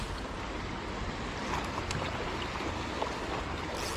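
Shallow river running fast over a stony bed: a steady rushing hiss of water, with a few faint clicks.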